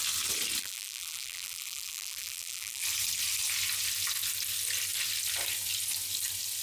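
Cauliflower florets sizzling in hot oil in a nonstick kadai as a thin stream of water is poured in: a steady hiss that eases off toward the end.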